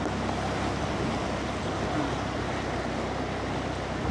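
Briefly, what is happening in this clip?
Fast, choppy river water rushing steadily.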